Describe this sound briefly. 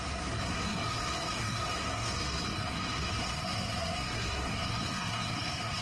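Airbus A330-223F's Pratt & Whitney PW4000 turbofans running at ground idle after engine start: a steady jet whine over a rumble.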